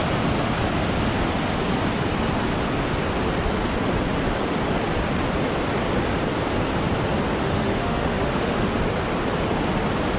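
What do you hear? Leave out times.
Engstligenfälle, a tall mountain waterfall, and its torrent rushing over boulders.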